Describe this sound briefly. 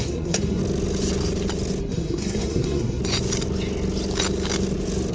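Hands weeding a garden bed, pulling plants and scraping at the soil: irregular scrapes, crackles and rustles over a steady low hum.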